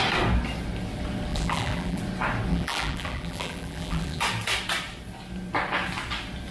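Metal spatula clanking and scraping on a Goldstein flat-top steel griddle as kottu is cooked: about a dozen irregular sharp clatters, loudest right at the start, over a steady low hum.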